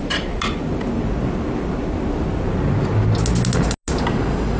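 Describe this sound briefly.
A metal spoon clicking against a frying pan and an egg bowl as egg-dipped meat patties are laid in.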